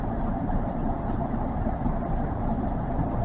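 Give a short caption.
Kintetsu commuter train running through a subway tunnel, heard from inside the car: a steady low rumble of wheels on rails.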